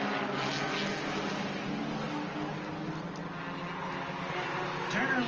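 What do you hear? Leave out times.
A pack of stock race cars running together on a paved oval, their engines revving up and falling away as they pass through the corners. Several cars are heard at once, swelling loudest as the field goes by.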